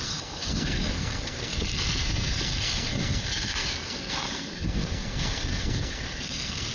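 Ginger-marinated squid sizzling in a black iron skillet over a gas camp stove as the pieces are turned, with steam coming off. Wind rumbles on the microphone underneath.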